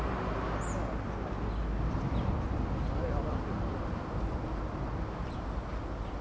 Berlin: Vermessungspunkt Friedelstraße / Maybachufer - Klangvermessung Kreuzkölln ::: 10.08.2011 ::: 10:47
Berlin, Germany, 10 August, 10:47